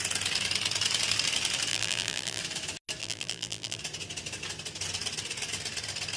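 Rapid, even clatter of a moving bicycle whose spokes strike something fixed to the frame, a trick that makes the ride sound like a motorbike engine. The clatter breaks off for a moment about three seconds in.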